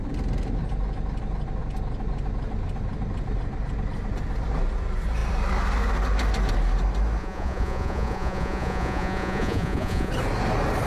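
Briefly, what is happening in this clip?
Truck engine and road noise heard inside the cab while driving.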